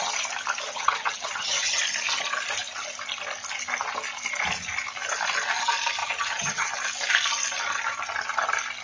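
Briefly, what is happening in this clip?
Chicken drumsticks frying in hot oil in a nonstick pan: a steady crackling sizzle, with small taps and scrapes from a plastic slotted spatula as the pieces are lifted out.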